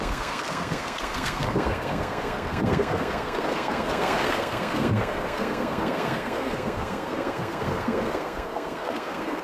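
Fast tidal water rushing and splashing around a kayak as the incoming tide floods a tidal rapid, with a few louder splashes along the way.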